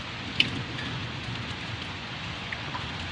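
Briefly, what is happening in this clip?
Steady rain falling.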